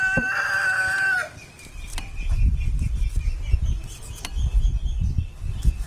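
A rooster crowing, one long held call that ends about one and a half seconds in. Low rumbling buffets follow, with a few faint clicks.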